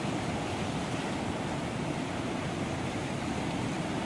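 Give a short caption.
Whitewater rapids rushing steadily, a loud, even wash of noise from heavy churning river water.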